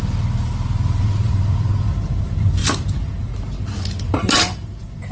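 Kitchen knife knocking against a wooden chopping board while cutting celery-like vegetable stalks: two sharp knocks about a second and a half apart, the second louder. A low steady hum runs underneath and fades about four seconds in.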